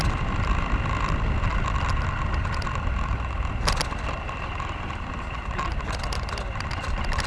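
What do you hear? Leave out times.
Motorcycle engine running steadily while riding over a rough dirt road, with a strong low rumble and scattered short clicks and rattles from the bumps.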